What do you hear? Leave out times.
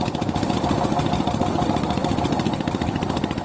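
Single-cylinder diesel engine of a mini two-wheel paddy tractor running steadily under load as it drags a levelling bar through flooded mud.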